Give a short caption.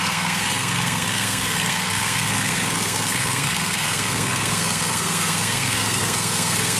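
Small engine of a portable cement mixer running steadily, turning the drum with wet concrete inside.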